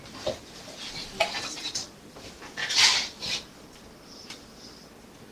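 Light clicks and knocks of objects being handled at a lectern, with a short rustle about two and a half seconds in. After that it goes quiet.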